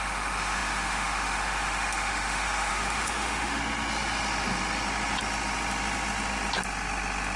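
Backhoe loader's diesel engine idling steadily, with a few light clicks.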